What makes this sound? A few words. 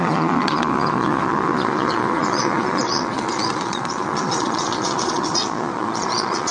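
sparrow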